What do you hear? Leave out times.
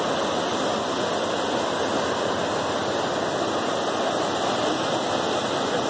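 Sea surf washing in over a rocky shore, a steady rushing noise with no let-up.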